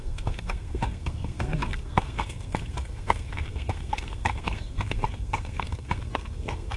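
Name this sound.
horse hooves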